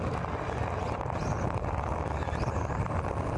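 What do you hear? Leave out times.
Onboard sound of a 1/10 RC touring car driven by a Novak 13.5-turn brushless motor.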